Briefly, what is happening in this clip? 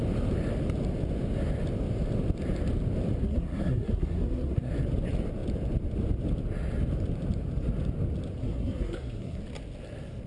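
Wind buffeting the microphone over the rumble and rattle of a cyclocross bike riding fast over bumpy grass and dirt.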